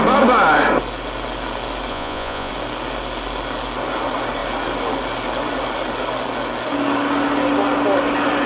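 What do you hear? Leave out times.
CB channel 6 (27.025 MHz) AM reception through a shortwave receiver's speaker.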